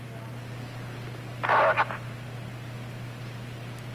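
Steady low hum and hiss of the air-to-ground radio feed, broken about halfway through by a brief half-second burst of clipped radio transmission.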